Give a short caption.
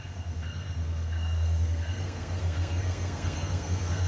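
SunRail commuter train moving through the station.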